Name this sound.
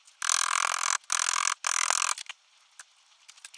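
metal abrading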